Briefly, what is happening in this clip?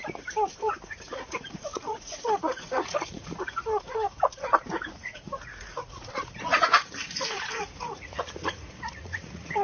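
A flock of young Fayoumi chickens clucking and calling continuously, many short calls overlapping, while the birds feed on grain.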